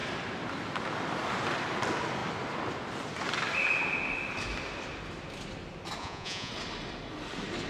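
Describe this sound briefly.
Ice hockey rink sounds: sticks and puck clacking on the ice and boards over a murmur of crowd noise.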